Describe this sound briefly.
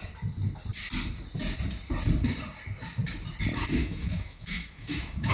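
Dogs play-fighting: short growls and yips.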